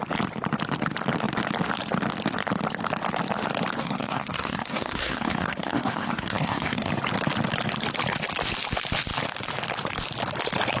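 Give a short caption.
Strings of firecrackers going off inside layers of jello in an aquarium: a dense, continuous crackle of rapid small bangs.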